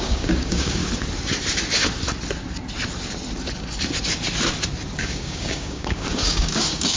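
Light handling and rustling noise, then, about a second before the end, a handheld trigger spray bottle begins spraying permethrin solution onto clothing: a fast run of short spray hisses.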